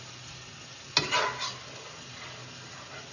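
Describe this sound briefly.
Butter and minced garlic sizzling in a nonstick frying pan while being stirred, with scattered scrapes and taps of the utensil against the pan.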